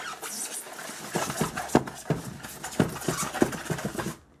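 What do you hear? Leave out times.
Cardboard packaging being handled: the printed outer box sliding and scraping off a foam inner tray.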